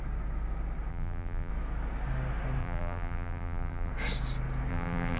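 Car idling in stopped traffic, heard from inside the cabin as a steady low hum. A brief hiss comes about four seconds in.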